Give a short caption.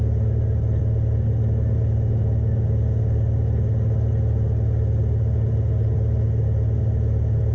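Fiat 180-90 tractor's six-cylinder diesel engine running steadily under load while pulling a Vogel & Noot reversible plough.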